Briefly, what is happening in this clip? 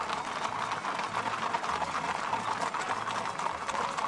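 A large herd of horses moving along a paved road: a dense, steady clatter of many hooves.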